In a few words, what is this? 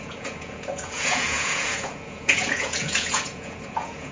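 water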